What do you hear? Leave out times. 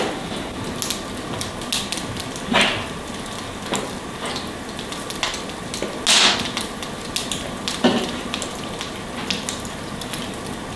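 Wood fire crackling in a fireplace.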